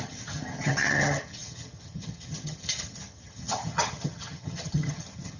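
Puppies playing, with one short high puppy yelp about half a second in. Light scuffling and clicks of paws on a tile floor run through the rest.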